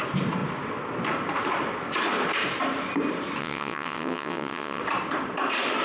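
Hand tools clicking, knocking and scraping on a small metal wall-mounted electrical box as it is taken apart, in irregular short sounds over a faint steady low hum.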